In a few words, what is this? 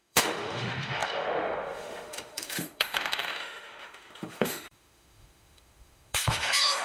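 rifle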